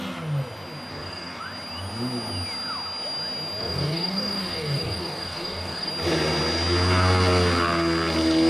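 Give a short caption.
CNC machine's DC spindle motor running, with a thin steady high whine at the pitch of its 5 kHz PWM drive while a 1/8-inch Dremel bit cuts into aspen.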